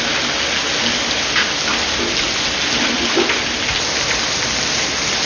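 Heavy monsoon rain pouring down steadily, with runoff streaming off a roof edge and splashing, and a couple of slightly louder splashes partway through.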